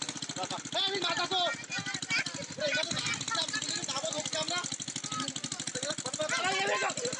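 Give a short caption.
A small engine running steadily with a fast, even knocking beat, with people's voices calling out over it now and then.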